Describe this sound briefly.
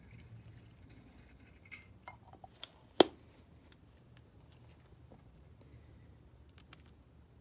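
Small metallic clicks and scrapes of a CV carburetor's vacuum-chamber cover being pressed down over its piston spring and seated, with its cover screws set in by hand.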